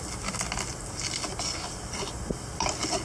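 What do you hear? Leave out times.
Knife and fork cutting a cooked sirloin steak on a plate: scattered clicks and scrapes of metal against the plate.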